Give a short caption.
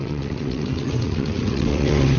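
A motor vehicle engine idling close by.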